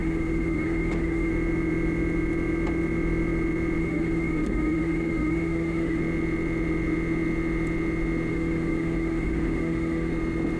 Sound effects > Objects / House appliances
MACHAppl-Blue Snowball Microphone Frigidaire Mini Fridge Or Cooler, Turn On, Run, Off Nicholas Judy TDC
A Frigidaire mini fridge or cooler turning on, running and turning off.
Blue-brand, cooler, run, frigidaire, Blue-Snowball, mini-fridge, turn-on, turn-off